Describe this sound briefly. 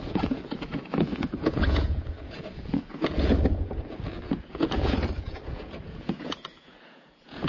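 Snowmobile riding over packed snow, heard from a camera mounted on the machine.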